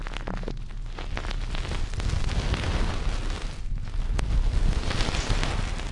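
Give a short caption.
Scratchy, crackling rubbing strokes against the ears of an ASMR binaural microphone.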